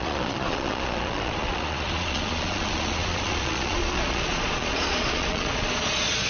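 Steady workshop background noise with a low hum, and a hiss that grows louder about five and a half seconds in.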